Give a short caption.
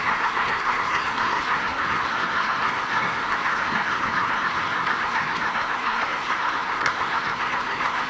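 Sound decoder of an H0-scale Roco BR 86 steam tank locomotive model playing an even, rhythmic steam chuffing through its small speaker, with rail running noise as the freight train goes by. The chuffing slowly fades as the locomotive moves away.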